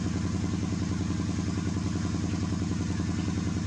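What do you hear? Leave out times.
A steady low mechanical hum at one unchanging pitch, engine-like in kind.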